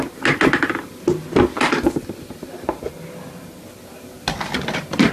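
Clicks and knocks of a clear plastic storage tub being handled and its lid opened, in two bursts of rapid clatter about four seconds apart.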